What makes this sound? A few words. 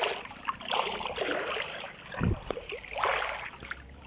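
wading water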